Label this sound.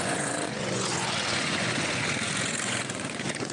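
lawn tractor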